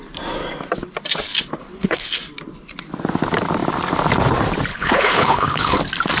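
Water splashing as a bull trout is scooped into a rubber landing net at the surface and lifted out. There are two short splashes early, then a busier spell of splashing and dripping from about two and a half seconds in.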